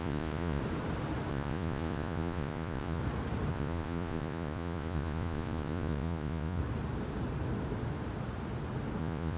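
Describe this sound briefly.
Steady rain falling, an even hiss.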